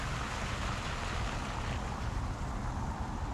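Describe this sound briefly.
Street traffic noise on wet streets.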